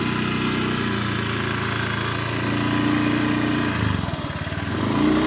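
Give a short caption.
Small motor scooter's engine running as it is ridden.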